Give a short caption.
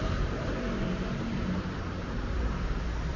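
A bus engine running with a low rumble.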